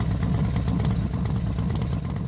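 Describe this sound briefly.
Racing motorcycle engines running.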